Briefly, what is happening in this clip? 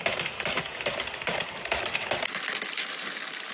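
Hand-cranked 48-needle circular knitting machine knitting rows.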